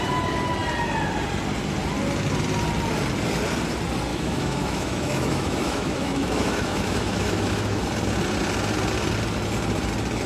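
Youth racing ATV engines running around a dirt track, revving up and falling back, most clearly about a second in and again near the end.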